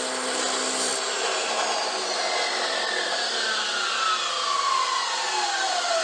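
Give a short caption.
Chop saw running and cutting through aluminum bracing stock, a loud steady grinding over the motor's hum.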